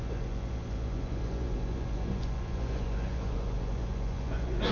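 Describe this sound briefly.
Steady low hum of a large hall's room tone picked up through the public-address microphones.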